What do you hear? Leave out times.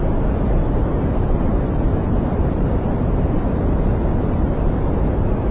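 Steady brown noise: an even, deep rushing hiss, strongest in the bass with little treble, unchanging throughout.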